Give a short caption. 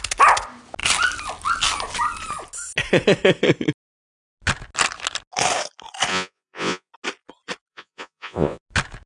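ASMR mukbang eating sounds.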